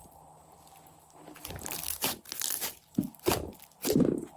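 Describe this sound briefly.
Hands squeezing and kneading crunchy slime full of small beads, giving irregular crackles, crunches and sticky pops.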